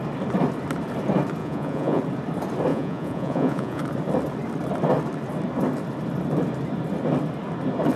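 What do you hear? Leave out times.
Steady rumble of a limited express train running on the track, heard from inside the passenger car.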